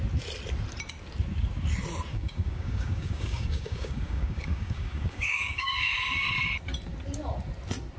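A rooster crowing once, a single call of about a second and a half starting about five and a half seconds in, over a steady low rumble.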